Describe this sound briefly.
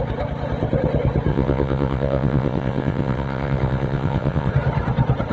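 Gasoline tamping rammer compacting loose soil: its small engine running steadily while the shoe pounds the ground in a fast, even rhythm.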